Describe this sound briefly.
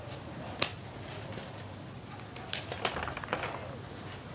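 Large tailoring scissors cutting through folded fabric, faint and soft, with a few sharp clicks of the blades.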